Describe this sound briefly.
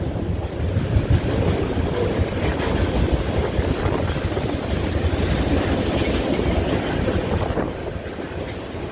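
Freight train cars, centerbeam flatcars and a tank car, rolling past below with a steady clatter of steel wheels on the rails.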